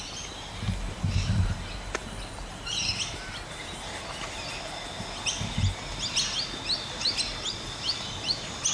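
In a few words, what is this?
birds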